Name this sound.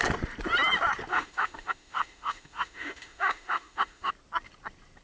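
splashing, laughter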